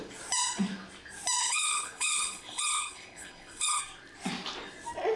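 Labrador dog whining: about five short, high-pitched cries in quick succession, from a dog that is being bathed.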